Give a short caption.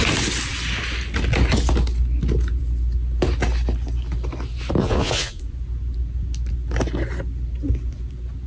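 Paper record inserts rustling and crinkling as they are picked up and handled.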